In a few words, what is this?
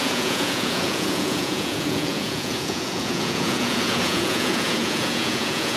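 freight train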